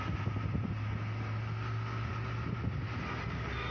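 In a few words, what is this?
bus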